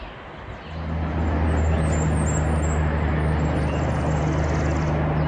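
A motor running with a steady low hum that comes in about a second in and holds at an even pitch.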